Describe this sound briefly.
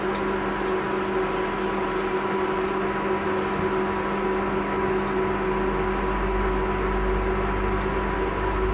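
Steady hum with a constant whine and hiss from a pan of mushrooms and tomatoes cooking on an electric hob.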